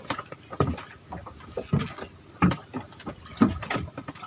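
Small waves slapping and knocking against the hull of a small fishing boat: irregular splashy knocks about once a second over a faint wash of sea noise.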